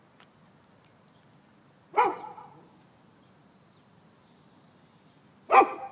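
Two loud, short animal calls about three and a half seconds apart, each a single sharp note with a brief trailing tail.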